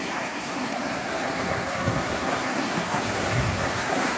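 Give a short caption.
Shallow stream water running and splashing over mossy rocks in a small cascade.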